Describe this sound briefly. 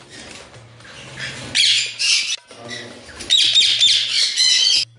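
Indian ringneck parakeets squawking.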